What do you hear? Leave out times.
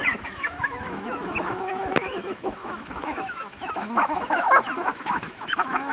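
A flock of free-range chickens clucking as they feed on scattered grain, over a busy patter of short pecking clicks.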